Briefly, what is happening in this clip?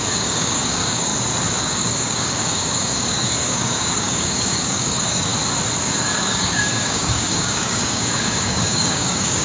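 Crickets trilling steadily in the background, two continuous high-pitched trills layered together without pause.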